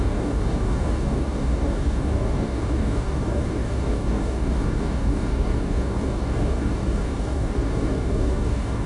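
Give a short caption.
Steady low hum of room noise with a few faint knocks.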